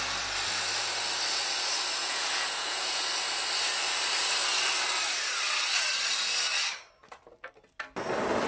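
Handheld circular saw cutting through a wooden board, a steady hissing rasp that stops suddenly about six and a half seconds in. A brief lull with a few small clicks follows, then a different noisy sound starts near the end.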